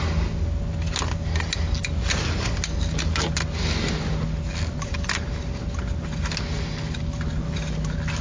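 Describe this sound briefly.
3/8-inch socket ratchet clicking in irregular runs as a bolt holding the ignition coil of a 4.3-litre V6 is backed out.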